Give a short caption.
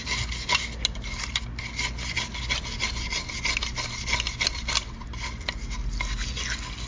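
Rapid, continuous scraping and rubbing of a tool against old paint on antique mortise lock hardware as the paint layers are stripped off, with a couple of short pauses.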